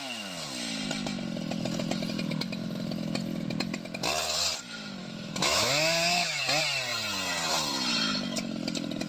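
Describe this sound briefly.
Large Stihl two-stroke chainsaw at full throttle cutting through a mahogany log.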